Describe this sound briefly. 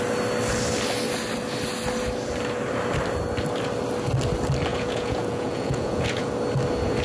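Vacuum cleaner running steadily, drawing through a hose fitted with a red plastic cup that is pressed against carpet.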